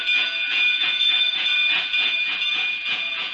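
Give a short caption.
Coal-fired narrow-gauge steam locomotive working hard as it pulls out.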